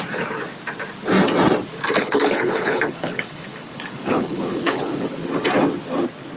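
Irregular light clicks, taps and rustling of handling, with no steady rhythm.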